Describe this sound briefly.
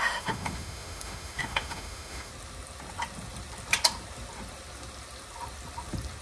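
Diced apples sizzling gently in melted butter in a frying pan on medium heat.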